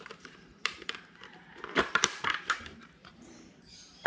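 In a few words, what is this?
helmet visor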